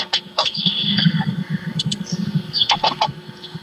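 Computer keyboard keystrokes, a quick run of key taps in the first second, a single tap about two seconds in and another short run around three seconds in, as a mistyped command is deleted from the code editor.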